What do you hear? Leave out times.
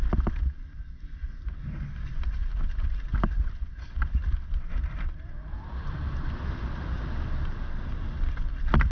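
Mountain bike descending a dirt trail covered in dry leaves: heavy wind buffeting on the microphone and tyres rolling over leaves and dirt, with scattered sharp clicks and knocks as the bike rattles over bumps.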